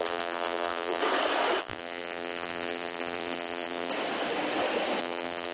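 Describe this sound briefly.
Shallow forest stream running with a steady rush of water.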